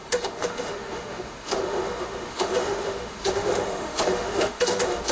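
Small scale-model steering rack and linkage being turned by hand, with scattered light clicks and knocks from the metal parts.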